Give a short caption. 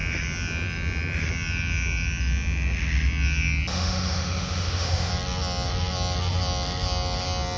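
Electric hair clipper running with a steady buzz.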